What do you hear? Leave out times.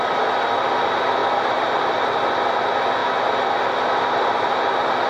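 Steady, even whirring of a running machine or appliance, with a constant hum under it and no change in level.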